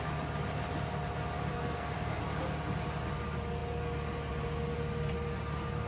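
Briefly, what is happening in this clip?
Kubota tractor engine running steadily under load while driving a Dondi rotary ditcher, heard from inside the cab.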